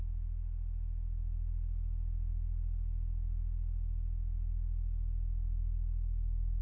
a fan in my office makes a beautiful, rich, standing wave. recorder was placed on the side of the fan.